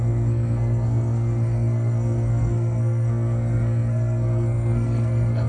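Lennox single-compressor packaged rooftop unit running, a steady loud electrical hum from the compressor.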